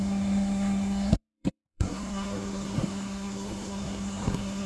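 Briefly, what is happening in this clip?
Steady electrical hum in the recording with a few faint clicks.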